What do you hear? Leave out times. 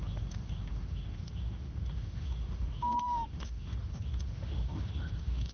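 Puppy lapping and licking milk from a plastic container, with scattered wet clicks over a steady low rumble.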